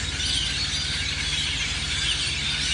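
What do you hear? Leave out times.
A large flock of small birds roosting in trees, calling all at once in a dense, continuous chorus of many overlapping high calls.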